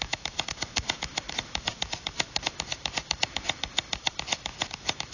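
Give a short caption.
Fingertips tapping rapidly on a phone's touchscreen.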